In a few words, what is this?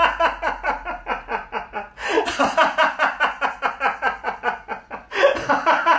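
laughter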